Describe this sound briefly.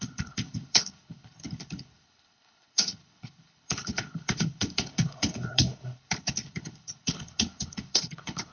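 Typing on a computer keyboard in quick runs of keystrokes.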